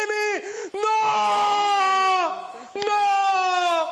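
A man's drawn-out cries of dismay: three long held vocal wails, the middle one longest, each sliding down in pitch as it ends.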